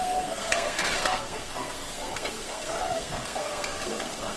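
Beef skirt steak sizzling as it fries, with a louder burst of sizzle and stirring about a second in.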